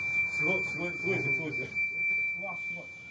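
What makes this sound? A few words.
tone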